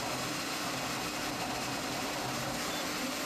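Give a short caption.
Flashforge Adventurer 5M Pro 3D printer running mid-print.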